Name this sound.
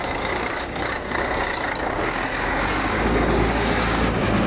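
bus engine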